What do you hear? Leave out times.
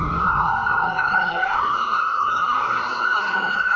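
Two emergency-vehicle sirens wailing at once and out of step. Each rises quickly in pitch, glides a little higher.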